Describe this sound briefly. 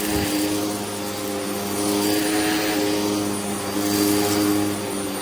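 Hoover upright vacuum cleaner running on carpet: a steady motor hum under a rushing of suction that swells and fades as it is pushed back and forth.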